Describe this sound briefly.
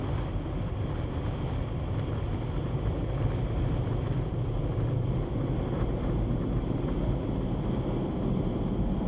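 Steady rushing noise heard from inside a car, with a low vehicle rumble underneath.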